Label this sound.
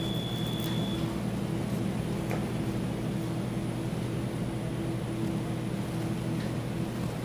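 electrocautery unit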